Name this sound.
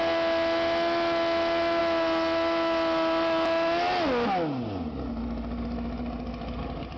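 motorcycle engine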